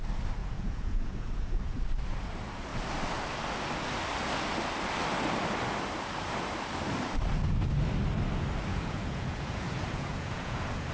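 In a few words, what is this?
sea waves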